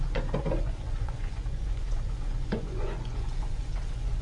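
Egg-coated chicken kebabs deep-frying in hot oil: a steady bubbling sizzle with a few sharper crackles, about half a second in and again about three seconds in.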